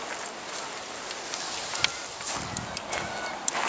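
Footsteps crunching through dry grass and dirt, irregular short crunches about twice a second, with camera handling noise over a steady outdoor hiss.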